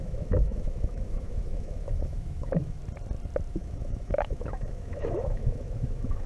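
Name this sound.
scuba bubbles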